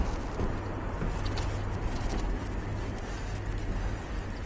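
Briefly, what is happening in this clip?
Wind rushing over the camera microphone while riding a bicycle, with a steady low rumble of tyres rolling on tarmac.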